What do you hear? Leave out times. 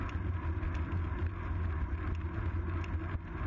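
Steady, loud low rumble of wind and road vibration picked up by a seat-post-mounted action camera on a bicycle rolling along asphalt.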